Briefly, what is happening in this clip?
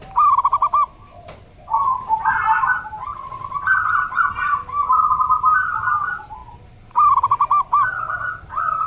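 Zebra dove (perkutut) cooing.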